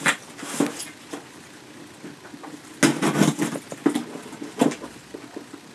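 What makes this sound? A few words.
cardboard box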